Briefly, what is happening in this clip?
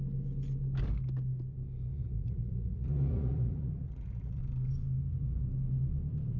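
Straight-piped 2004 Subaru WRX STI's turbocharged 2.5-litre flat-four idling steadily.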